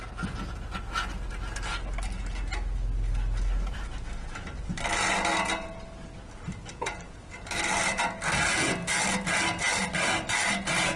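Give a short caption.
The rusty steel exhaust pipe of a Toyota Prius being scrubbed back and forth by hand with an abrasive.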